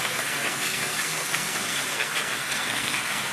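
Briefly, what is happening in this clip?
Model trains running round the track: the steady whirr of small electric locomotive motors and the rolling rattle of wheels on the rails.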